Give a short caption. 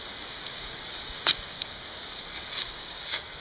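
Paper mailing envelope being torn open by hand: scattered rips and rustles.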